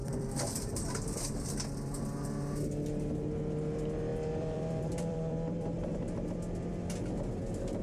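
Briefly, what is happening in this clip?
Rally-prepared Ford Focus engine heard from inside the cabin, pulling under load on a gravel stage.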